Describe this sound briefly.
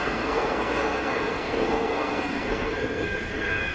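A V/Line passenger train rolling through a level crossing, its wheels rumbling and hissing on the rails.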